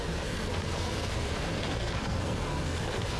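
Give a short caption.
Storm sound: a steady rushing noise of wind and water with a low rumble underneath.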